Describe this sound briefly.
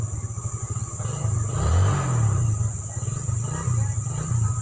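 Steady high-pitched drone of insects.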